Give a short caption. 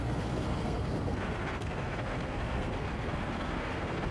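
2005 BMW R1200GS's flat-twin boxer engine running under way on a gravel road.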